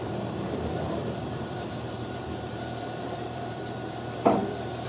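Steady low drone of a city route bus heard from inside the cabin, with one short knock about four and a half seconds in.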